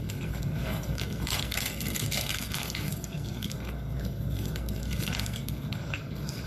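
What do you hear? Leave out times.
Plastic film wrapper of a triangle kimbap crinkling and tearing as it is pulled open by hand.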